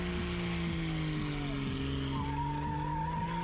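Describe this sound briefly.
Jeep Cherokee doing a burnout: the engine is revved high and held steady while the tires spin.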